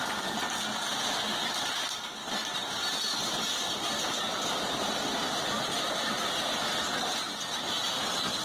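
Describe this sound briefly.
Pakistan Railways passenger coaches rolling past at close range: a steady rumble of steel wheels on the rails, with occasional clicks and clunks.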